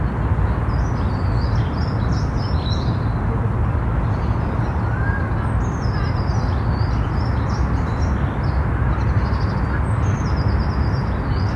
The Poplars Roseworth Avenue The Grove Stoneyhurst Road West Stoneyhurst Road The Quarry Park
Above the traffic noise of Matthew Bank
two women watch their children play
A man limps slowly by
perhaps anticipating icy steps to come
Blackbirds toss the leaf litter
beneath the ash trees
Small birds move through the trees and bushes
on the other side of the park